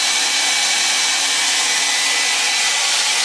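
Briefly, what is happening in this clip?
Revlon hand-held hair dryer switched on and running steadily, a rush of air with a faint whine, blowing on a metal eyelash curler to heat it.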